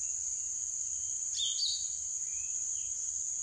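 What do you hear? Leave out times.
A lesser green leafbird (cucak ijo mini) calling.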